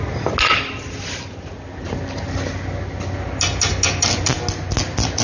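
Metal clinking of pliers against a stainless steel wire grill grate: one sharp clank about half a second in, then a quick run of small clinks near the end.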